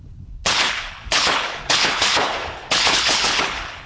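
Suppressed 7.62x39 AR-15 rifle firing a rapid string of about ten shots, starting under a second in, some in quick runs. The rifle cycles shot after shot with no stoppage and no gas changes.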